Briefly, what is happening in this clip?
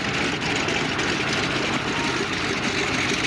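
Vought F4U Corsair's 18-cylinder Pratt & Whitney R-2800 radial engine and propeller running steadily at low taxiing power, a deep, evenly pulsing rumble.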